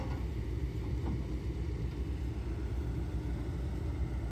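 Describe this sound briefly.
Heavy diesel engine idling steadily.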